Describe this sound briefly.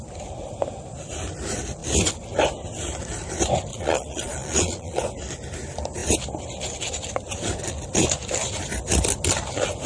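Quickhatch Quicklore knife blade carving a dry stick: a string of short, irregular cutting and scraping strokes, some sharper and louder than others.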